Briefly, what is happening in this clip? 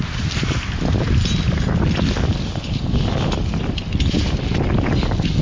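Metal climbing gear (carabiners and cams on a harness rack) clinking and rattling as a climber moves up a granite crack.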